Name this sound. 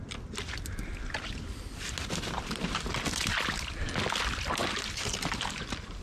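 footsteps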